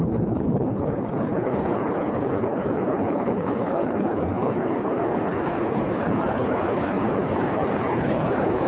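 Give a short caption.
Wind rushing over the microphone of a Garmin VIRB action camera on a skier moving downhill, mixed with skis sliding on packed snow.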